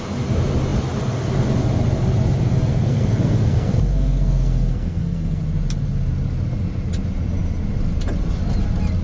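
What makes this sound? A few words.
truck engine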